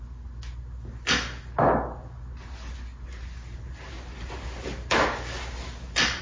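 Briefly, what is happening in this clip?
Painting work at a wooden drawing board: about half a dozen short knocks and swishes from brushes and materials being handled.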